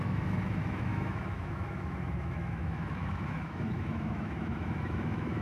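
Motorcycle engine of a three-wheeled mototaxi running steadily as it drives along, heard from inside its canvas-covered passenger cab.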